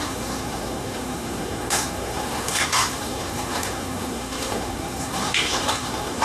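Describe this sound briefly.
Several light plastic clicks, irregularly spaced.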